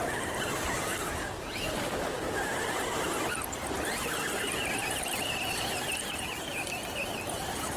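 Electric motors and gearboxes of RC rock crawlers whining as they climb a rocky slope, the pitch wavering up and down with the throttle, over a steady hiss.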